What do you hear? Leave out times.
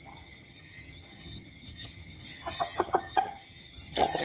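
Red junglefowl clucking: short low calls come now and then, some in quick runs, over a steady high-pitched ringing.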